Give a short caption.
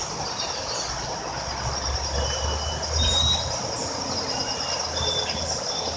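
Outdoor ambience of insects, likely crickets, trilling steadily at a high pitch.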